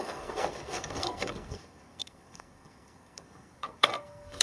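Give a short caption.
Handling noise as a rifle is set up on its bipod on a steel checker-plate tray: irregular knocks, clicks and scraping.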